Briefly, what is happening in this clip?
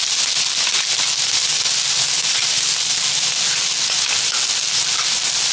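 Chopped cabbage, celery, chilli and curry leaves sizzling steadily in hot oil in a frying pan, with a few sharp ticks.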